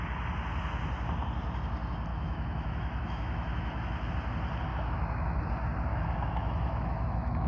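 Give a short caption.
Diesel freight locomotive running as it approaches slowly: a steady, pulsing low engine rumble under a broad hiss, growing a little louder.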